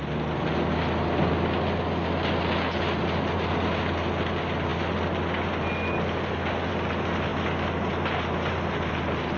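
Airport crash tender running hard with its engine and pump driving the roof and bumper monitors. A steady, deep engine drone sits under a continuous rushing hiss from the water or foam jets.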